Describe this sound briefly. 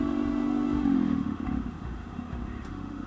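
Motorcycle engine running at a steady cruising speed from the rider's position.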